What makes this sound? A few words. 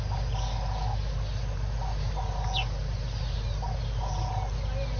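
frog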